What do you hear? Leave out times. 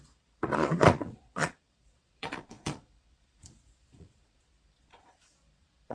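A string of knocks and clunks from hard objects being handled and set down.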